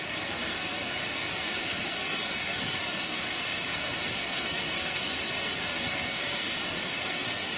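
Steady rushing of falling water from a waterfall and the river below it, an even hiss with no separate events.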